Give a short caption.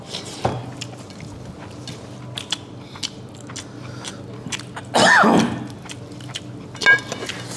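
People chewing and eating rice and curries by hand, with many small mouth clicks and smacks.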